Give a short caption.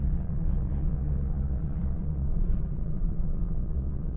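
A vehicle engine running steadily.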